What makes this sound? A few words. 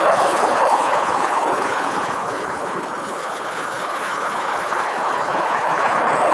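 road traffic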